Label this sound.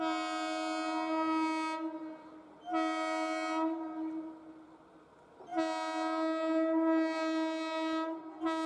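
train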